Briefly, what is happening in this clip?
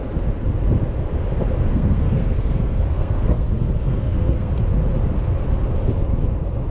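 Strong wind blowing across the microphone: a loud, steady low rumble that runs without a break.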